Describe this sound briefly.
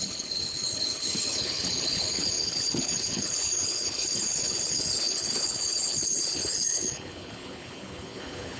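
Z 24500 double-deck electric train rolling slowly along the platform.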